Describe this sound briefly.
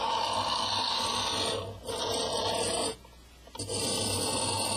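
Scraping and rubbing as the metal binder clips of a homemade iPod stand are handled and slid across a wooden tabletop, in three stretches with two short breaks.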